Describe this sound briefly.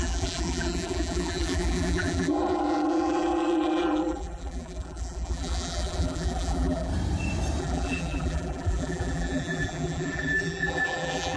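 CSX ES44AH diesel-electric locomotive approaching and passing while sounding its horn.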